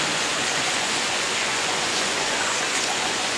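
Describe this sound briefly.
Steady, even outdoor hiss with no distinct events: background ambience among trees and grass.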